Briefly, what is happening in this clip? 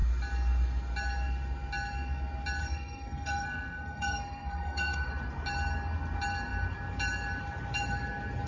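MBTA commuter rail train moving through the station, with a low diesel rumble.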